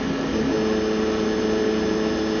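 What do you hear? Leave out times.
Laser cutter running as it cuts MDF.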